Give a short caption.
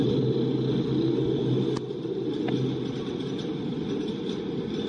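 Roller coaster train climbing its lift hill, the lift machinery running with a steady low mechanical drone.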